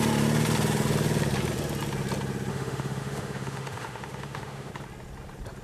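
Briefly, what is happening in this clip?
BMW R1150GS boxer twin with a Staintune aftermarket exhaust, ridden past on a gravel track.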